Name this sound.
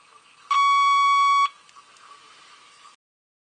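radio speaker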